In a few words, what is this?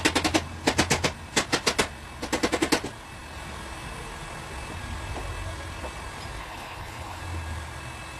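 hammer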